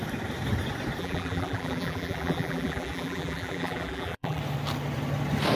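Diesel semi-truck engines idling, a low steady rumble. The sound drops out for an instant about four and a half seconds in and returns as a steadier low hum, with a brief louder sound near the end.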